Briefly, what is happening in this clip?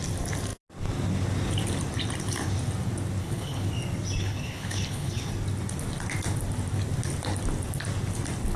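Silicone spatula stirring and folding wet cake batter in a glass bowl: wet squelching with scattered clicks of the spatula against the glass.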